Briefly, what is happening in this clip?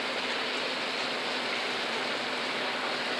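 Steady, even hiss of distant outdoor ambience with a faint low hum underneath.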